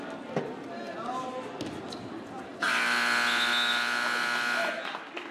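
Gym scoreboard buzzer sounding one steady, loud, harsh tone for about two seconds, starting a little past halfway and cutting off sharply, marking the end of a wrestling period. Spectators' voices are heard underneath.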